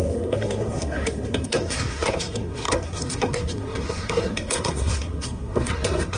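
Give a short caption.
Light, scattered metallic clicks and ticks as small bolts are handled and started by hand into the mounts under a motorcycle seat, over a low steady hum.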